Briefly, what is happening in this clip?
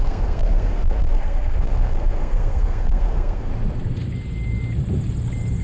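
Toyota vehicle driving slowly.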